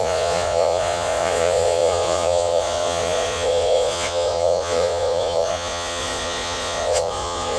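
Small electric gear motors of a Huina RC excavator whining as the boom lifts a full bucket and swings. The whine shifts in pitch and stops and starts as each motion changes, with a single click about seven seconds in.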